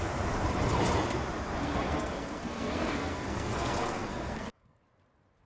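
Loud outdoor noise, a deep rumble with hiss over it, that cuts off abruptly about four and a half seconds in.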